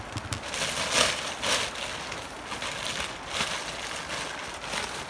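Intermittent rustling and crackling, with a few louder swishes, as a pink nylon sack is handled among dry leaves and bamboo.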